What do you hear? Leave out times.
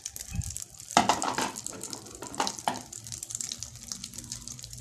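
Egg mixture frying in hot oil in a metal pan, a steady sizzle and crackle.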